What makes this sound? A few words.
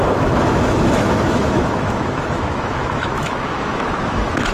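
surf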